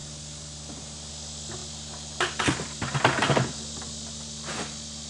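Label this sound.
canoe gear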